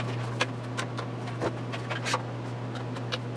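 Pipe clamps and bar clamps being fitted and tightened on a glued-up wooden board panel, giving irregular clicks and small knocks of metal clamp parts against wood, over a steady low hum.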